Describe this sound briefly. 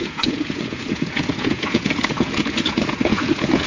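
Hooves of a group of horses clopping on a dirt trail as riders lead a string of horses.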